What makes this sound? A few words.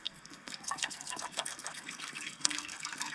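water pouring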